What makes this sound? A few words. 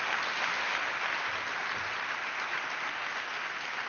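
applause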